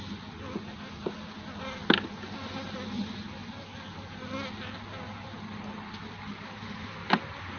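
Honeybees buzzing steadily around an opened hive, with two sharp knocks a few seconds apart.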